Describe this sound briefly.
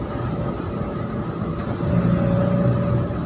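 Car driving slowly along a street: steady engine hum and tyre noise, the engine note wavering slightly up and down.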